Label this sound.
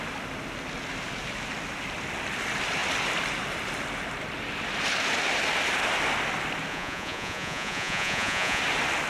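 waves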